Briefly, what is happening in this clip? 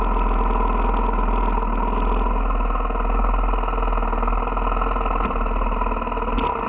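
Dirt bike engine idling steadily, heard close up.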